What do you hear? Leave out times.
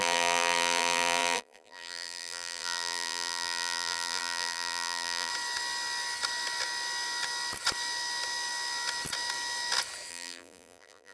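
A Grizzly G0765 7x14 mini lathe runs steadily under load while a drill bit in its chuck cuts into an aluminium block on the cross slide.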